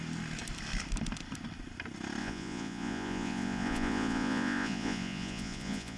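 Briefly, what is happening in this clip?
Motocross bike's engine heard from the rider's helmet camera, revving up and easing off in repeated swells as it is ridden, its pitch climbing with each burst of throttle and dropping as the throttle is rolled off.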